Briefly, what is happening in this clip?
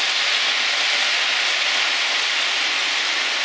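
Model trains running on the layout's track: a steady running noise of motor and wheels on rail.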